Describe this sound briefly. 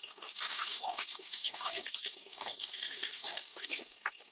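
A stream of water pouring and splashing into a shallow inflatable paddling pool.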